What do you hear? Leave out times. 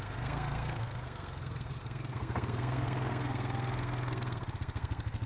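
A quad bike (ATV) engine running as it is ridden.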